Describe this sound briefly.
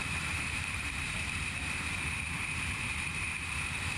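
Honda CG 150 single-cylinder motorcycle running at a steady cruise, heard as a low rumble under wind rushing over the camera's microphone, with a steady high whine above it.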